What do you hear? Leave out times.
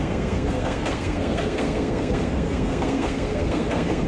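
DD51 twin-engine diesel-hydraulic locomotive approaching and passing close by with a train of passenger coaches.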